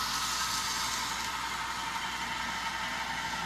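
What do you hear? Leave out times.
A steady mechanical whir with a few faint held tones, unchanging in level throughout.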